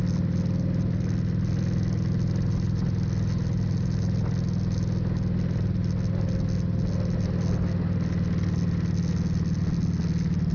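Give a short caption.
Kawasaki Vulcan cruiser motorcycle's engine running steadily at an easy parade pace, a low even drone with no gear changes or revs.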